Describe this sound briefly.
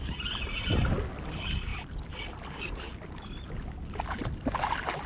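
Spinning fishing reel being wound in against a hooked mangrove snapper, a patchy whirring over steady wind noise on the microphone.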